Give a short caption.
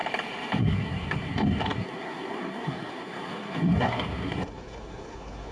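Rain on a car's windscreen and body, heard from inside the car, with a few irregular sharp knocks.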